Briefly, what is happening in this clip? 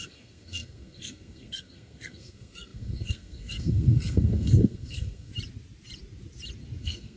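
Red-whiskered bulbuls at the nest chirping.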